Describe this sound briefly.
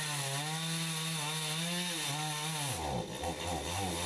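Two-stroke chainsaw cutting through a tree trunk. The engine speed sags each time the chain bites into the wood and climbs again as it frees.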